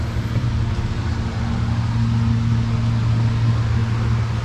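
Steady low mechanical hum with an even hiss, like a fan or air-handling unit running in a small metal space; a higher tone in the hum drops away about three seconds in.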